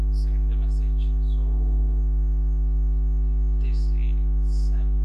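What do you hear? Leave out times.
Steady electrical mains hum on the recording, with a few faint scattered clicks over it.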